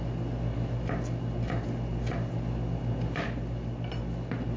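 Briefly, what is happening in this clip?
Kitchen knife cutting ginger into thin strips on a cutting board: about eight separate sharp knocks at irregular intervals, over a steady low hum.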